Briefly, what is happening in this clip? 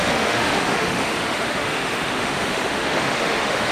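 Steady rush of wind noise from air streaming over the microphone of an action camera riding on the nose of a Breta Models Starlite slope-soaring glider in flight.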